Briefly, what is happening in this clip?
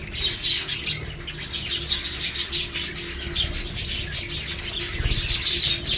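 A flock of budgerigars chattering continuously, a dense mix of warbles and chirps, with wings flapping now and then as birds flutter close by.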